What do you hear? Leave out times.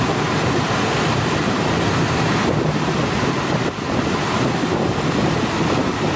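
Steady rush of air streaming past a glider's cockpit in flight, buffeting the microphone, with no engine.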